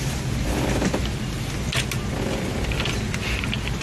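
A few faint, sharp clicks and taps of hand tools against an antenna coax cable and its fitting, with a low steady rumble underneath.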